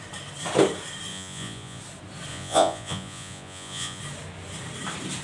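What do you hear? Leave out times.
Hands turning and sliding a large stack of rolled, floured dough on a wooden counter: faint rubbing throughout.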